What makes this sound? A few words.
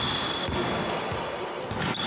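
basketball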